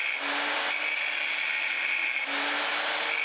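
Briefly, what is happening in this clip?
Porter-Cable angle grinder cutting into a steel tool-post block held in a vise: a steady high whine of the wheel under load.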